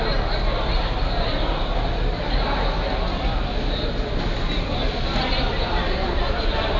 Magong City, Penghu County - in the fish market
in the fish market
Magong City, Penghu County, Taiwan